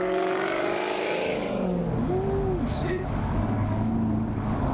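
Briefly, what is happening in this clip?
In-cabin sound of a Chevrolet Camaro ZL1's supercharged 6.2-litre V8 driving in traffic.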